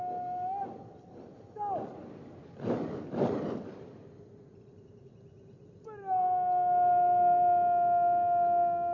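Parade drill commands shouted as long drawn-out calls held on one steady pitch. The first ends about half a second in and is followed by a short sharp executive word. About a second later come two loud crashes of the cadets' rifle and boot drill movement. Past the middle, another drawn-out command call holds for about three seconds before breaking off.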